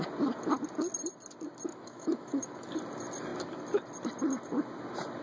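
A small dog digging in dirt, its paws scratching in quick, uneven strokes with short snuffling grunts in between, "a little industrial drill."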